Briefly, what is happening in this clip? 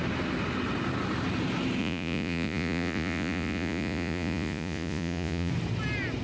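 Diesel engines of large tour buses running steadily at idle or crawling close by, with people's voices talking in the background.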